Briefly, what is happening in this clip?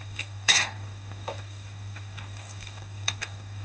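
A few faint, scattered clicks and scrapes of a metal fork against a ceramic plate, over a low steady hum.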